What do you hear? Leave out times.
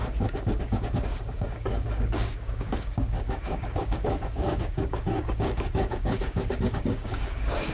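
Soft rubbing of an eraser on drawing paper, in many short back-and-forth strokes.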